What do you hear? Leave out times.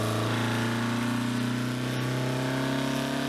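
Air-cooled Volkswagen Beetle flat-four engine running under load on a chassis dyno.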